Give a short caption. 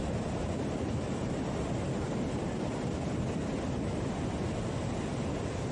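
Rushing muddy floodwater making a steady, loud rush of water.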